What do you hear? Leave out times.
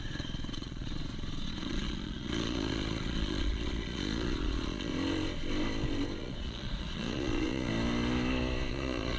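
A 2019 Kawasaki KX250's four-stroke single-cylinder engine being ridden hard on a dirt motocross track, its revs rising and falling with throttle and gear changes.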